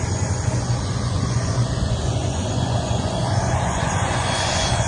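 Steady drone of a vehicle in motion: a low engine hum under an even rushing noise, swelling slightly near the end.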